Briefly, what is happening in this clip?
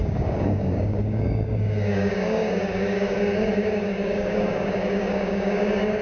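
DJI F450 quadcopter's electric motors and propellers, heard close from the onboard camera.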